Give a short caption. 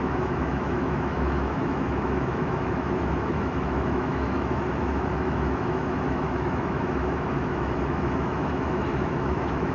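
Steady drone inside the cabin of a Bombardier CRJ-700 in flight: the rear-mounted General Electric CF34 turbofans humming with air rushing past the fuselage.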